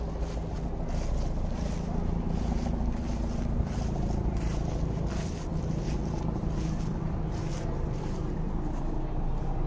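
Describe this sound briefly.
Busy park ambience: a steady low city-traffic rumble under indistinct voices of passers-by.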